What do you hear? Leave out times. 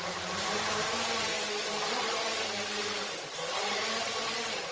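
Hubsan H501S quadcopter's brushless motors and propellers running as it takes off and hovers, the pitch rising and falling with the throttle.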